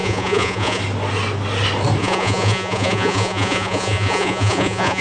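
Traditional Chinese wooden frame saw cutting a small block of wood in light, uneven strokes, which turn louder and more regular, about two a second, near the end.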